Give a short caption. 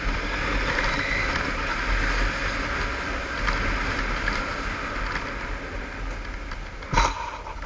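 2001 Yamaha TDM850's parallel-twin engine riding and accelerating.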